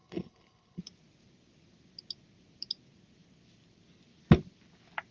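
A handful of faint, sharp clicks and taps, some in quick pairs, with one louder knock about four seconds in.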